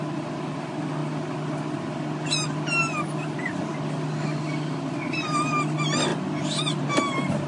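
An animal's short, high-pitched squeaky calls that slide up and down in pitch, coming in scattered groups of a few at a time, over a steady low hum.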